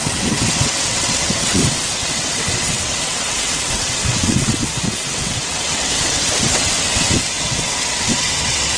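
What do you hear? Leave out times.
Steady hiss of steam from a standing steam locomotive, with scattered low thumps.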